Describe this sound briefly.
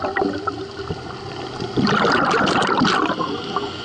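Underwater scuba breathing through a regulator.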